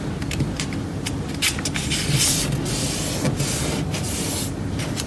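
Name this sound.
paper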